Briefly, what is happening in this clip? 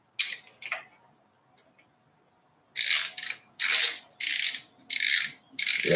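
A hand tool working a bolt while a chain guide is fitted to a mountain bike: a run of short rasping strokes.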